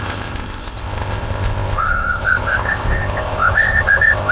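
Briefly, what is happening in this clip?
Tractor engine running steadily with a low, even chug.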